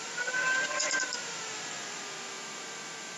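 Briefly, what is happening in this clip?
Two drawn-out vocal sounds, each held on one steady pitch.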